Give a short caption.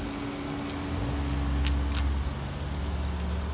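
Infiniti Q50's 3.7-litre V6 engine running at low speed as the car drives off slowly.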